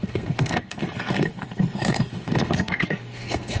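Handling noise as a camera is unscrewed from a tripod mount: irregular clicks, knocks and scrapes close to the microphone.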